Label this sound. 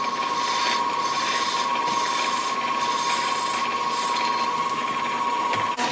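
milling machine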